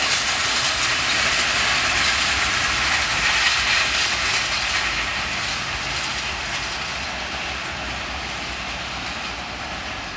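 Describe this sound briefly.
Pakistan Railways passenger coaches rushing past at speed close by, their wheels running over the rails.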